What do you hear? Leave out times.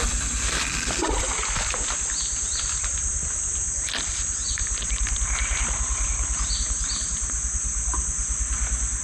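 Steady high-pitched insect drone.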